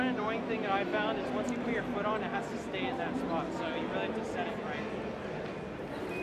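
Gyroor S300 hovershoe beeping: a short high beep about twice a second, starting near the end. The skate has been over-sped and gone into runaway protection mode, and the beeping says it needs to be turned off and on again.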